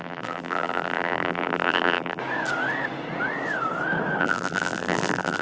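A single high whistle glides up, then wavers up and down in slow swoops over a steady hiss.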